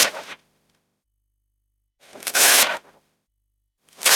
Sound effects > Objects / House appliances
Tearing up the paper 3
The sound of paper tearing. Recorded using Tascam Portacapture X8. Please write in the comments where you plan to use this sound. I think this sample deserves five stars in the rating ;-)
document, torn